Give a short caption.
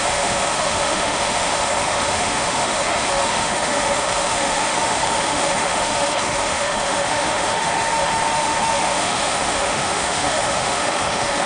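Spray-tan turbine machine blowing solution through a hose-fed spray gun, together with a handheld blow dryer drying the tan: a steady, continuous rush of air with a steady whine.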